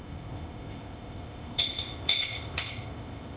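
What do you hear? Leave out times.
Cream pouring from a carton into a sauce in a pan, over a low steady hum.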